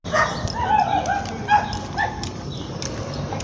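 A dog whining and yipping in a few short, high, wavering calls, after a brief dropout in the sound near the start.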